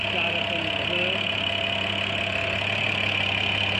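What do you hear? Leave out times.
International 4400's MaxxForce DT inline-six diesel idling steadily.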